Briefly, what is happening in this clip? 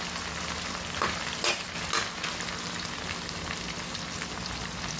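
Sliced okra frying in oil in an aluminium wok, a steady sizzle throughout.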